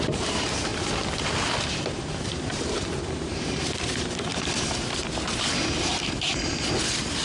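Old, brittle paper sheets rustling and crackling as hands lift and sort them in a wooden box, with the handling busiest over the second half. A single short thump sounds near the start.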